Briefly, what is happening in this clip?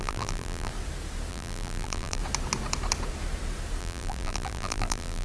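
Computer keyboard typing in four short bursts of quick clicks, over a steady low electrical hum.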